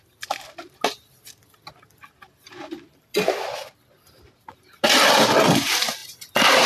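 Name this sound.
shovel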